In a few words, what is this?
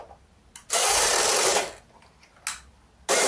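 toy forklift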